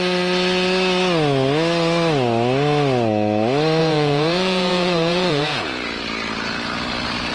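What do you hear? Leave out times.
Two-stroke gas chainsaw at full throttle cutting into a dead spruce trunk, its high engine note dipping and recovering again and again as the chain bogs in the wood.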